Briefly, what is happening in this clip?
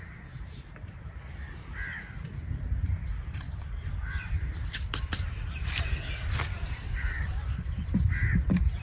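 Birds calling.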